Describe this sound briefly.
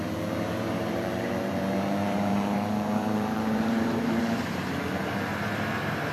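Engines of several skid-plate race cars running on the track.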